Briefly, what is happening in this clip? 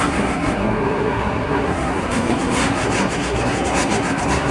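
Chalk scraping on a blackboard in a run of short, quick strokes as grid lines are drawn.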